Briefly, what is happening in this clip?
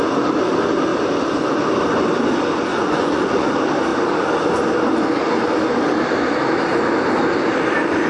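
A Daegu Metro Line 2 train running at speed through a tunnel.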